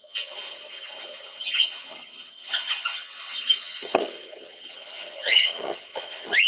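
Wood-shaving bedding in a cockatiel nest box rustling and scraping as it is scooped out with a metal scoop, in short scratchy bouts. There is a knock about three and a half seconds in and a short rising squeak near the end, the loudest sound.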